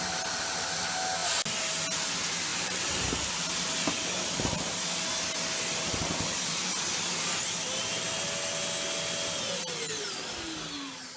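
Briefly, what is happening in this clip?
Dyson Cinetic Big Ball Animal canister vacuum cleaner running on thick carpet: a steady high motor whine over rushing air.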